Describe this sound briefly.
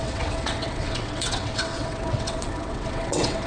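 Kapton tape being pulled off its roll and pressed onto the sides of a pack of cylindrical lithium-ion cells.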